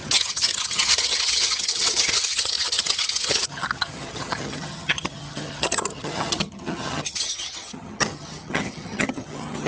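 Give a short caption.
Household items being handled and put away: a long run of clicks, clinks and knocks.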